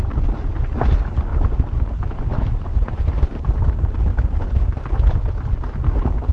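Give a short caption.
Wind buffeting the camera's microphone in a steady heavy rumble, with an electric mountain bike rattling and clattering over rocks throughout.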